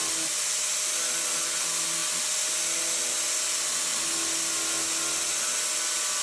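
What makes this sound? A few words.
angle grinder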